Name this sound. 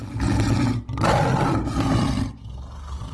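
roar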